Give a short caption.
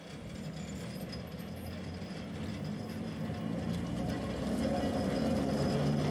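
Small narrow-gauge diesel shunting locomotive running, its engine hum growing steadily louder as it comes up close, with a light rattle of its running gear on the track.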